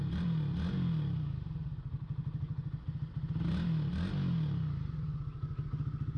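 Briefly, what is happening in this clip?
Honda RS150 (Sonic 150) single-cylinder engine breathing through a fitted Suzuki Raider R150 Fi stock exhaust pipe.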